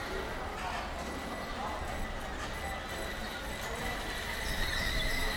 city castle, maribor - wind rattles